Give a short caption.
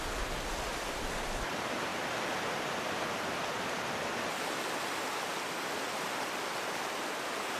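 Mountain river rushing steadily over rocks, a dense continuous hiss of water.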